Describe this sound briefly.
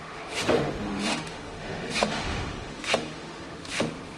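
Cleaver chopping leafy greens on a wooden cutting board.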